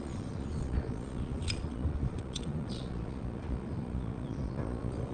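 Small metallic clicks of a vernier caliper being handled and its sliding jaw set against a metal height-of-cut bar, two sharp ones a little under a second apart near the middle, over a faint steady background.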